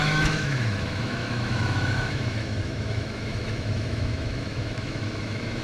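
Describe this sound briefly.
Motorcycle engine running under way on the road, heard from the rider's seat.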